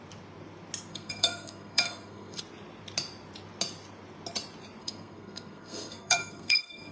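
Metal fork and spoon clinking against a ceramic bowl as food is worked and scooped. A run of sharp, irregular clinks starts about a second in, and the loudest two come near the end.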